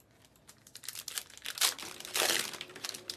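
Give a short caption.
Panini Prizm basketball trading cards and their foil pack wrappers being handled and stacked.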